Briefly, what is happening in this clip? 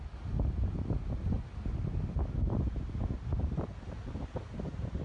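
Wind buffeting the phone's microphone in irregular gusts, rising and falling in level.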